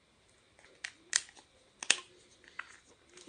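A few faint, sharp plastic clicks as the battery cover is unlatched and slid off a Motorola T720c flip phone, the loudest about two seconds in.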